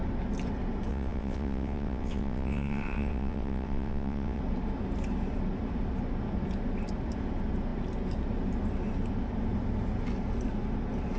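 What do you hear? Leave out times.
Steady low hum inside a parked car's cabin, with quiet chewing and a few small clicks as a man eats a fried chicken sandwich.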